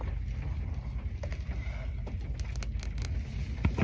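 Low steady rumble of a car interior, with a few faint clicks and rustles as small makeup items are handled.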